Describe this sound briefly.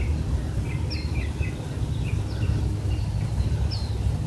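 Small birds chirping in quick repeated bursts, with a few sharper higher call notes, over a steady low rumble.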